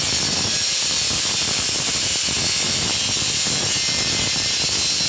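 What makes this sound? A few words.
angle grinder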